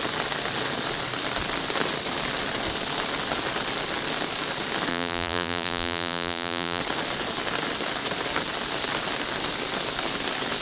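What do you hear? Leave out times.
Steady rain falling on an umbrella and a wet road, a dense even hiss with scattered single drop taps.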